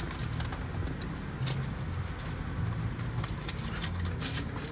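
A few faint, scattered clicks and light rattles of hands working at plastic car interior trim around a screw, over a low background hum.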